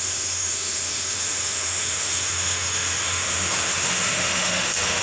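Steady high chirring of insects, with a soft wash of noise that grows through the second half and a single click near the end.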